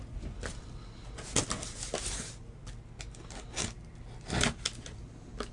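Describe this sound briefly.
Packaging on a case of trading-card boxes being torn open and handled: a few short bursts of tearing and rustling with scattered clicks.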